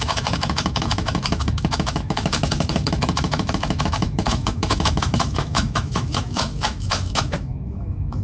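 Rapid tapping on a plastic funnel seated in a motorcycle battery's fill hole, knocking Epsom salt down into the cell. The taps come quickly at first, then spread out and grow louder before stopping about 7.5 seconds in.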